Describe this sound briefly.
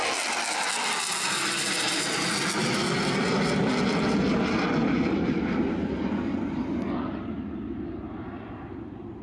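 RAF Eurofighter Typhoon's twin EJ200 jet engines passing low overhead.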